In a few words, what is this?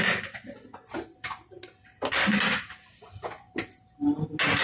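cane and footsteps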